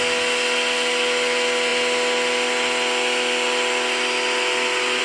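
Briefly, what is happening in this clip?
American Micronic AMI-PW1-1500WDx electric pressure washer running steadily with a constant hum and the hiss of its spray while foaming soap through the bottle attachment.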